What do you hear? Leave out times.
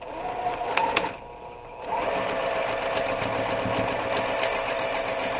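Juki sewing machine stitching a pinned quilt seam.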